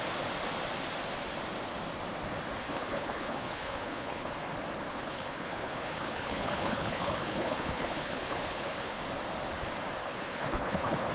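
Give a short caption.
Shallow water washing over a sandy bottom.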